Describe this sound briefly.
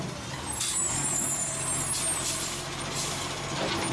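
Acco side-loader garbage truck pulling up in two moves.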